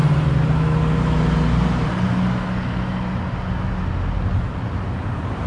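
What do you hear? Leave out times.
Downtown street traffic: motor vehicle engines running close by with a steady low hum, and cars passing now and then.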